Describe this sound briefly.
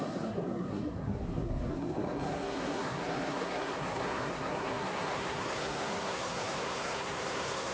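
Twin model jet turbines of a quarter-scale RC Convair F2Y Sea Dart running at high power: a steady, loud jet noise mixed with the hiss of spray as the seaplane accelerates across the water on its hydro-skis.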